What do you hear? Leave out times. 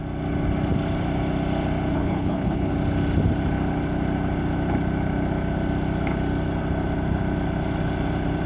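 Engine running steadily at a constant speed, with a droning hum that holds one pitch.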